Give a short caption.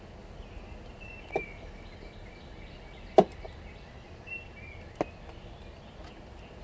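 A few sharp knocks and clicks from a gloved hand working a tool against the wooden lid of a bee package box.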